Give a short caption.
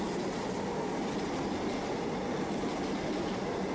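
Comeng electric suburban trains running through a station: a steady rumble of wheels on rail.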